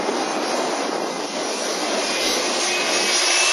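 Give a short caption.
Boeing 757-256's twin Rolls-Royce RB211 turbofans running with a steady whine over a rushing roar.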